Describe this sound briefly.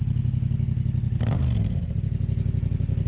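Yamaha MT-07 parallel-twin engine idling loudly through a cheap aftermarket slip-on exhaust.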